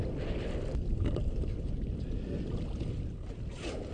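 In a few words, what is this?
wind noise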